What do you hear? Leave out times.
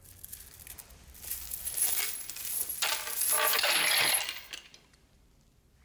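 A metal chain clinking and rattling.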